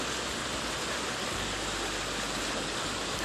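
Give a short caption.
Rushing water of a fast, strong stream tumbling over rocks in whitewater rapids close by: a steady, loud rush.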